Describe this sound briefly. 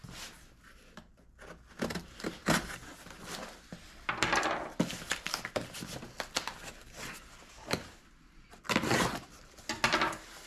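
A cardboard shipping box being cut open with a kitchen knife: the blade scraping and slicing through packing tape and cardboard, with irregular tearing and sharp knocks of the box on a wooden table.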